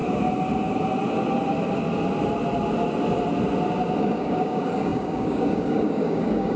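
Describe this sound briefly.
IR Ishikawa Railway 521-series electric train accelerating past.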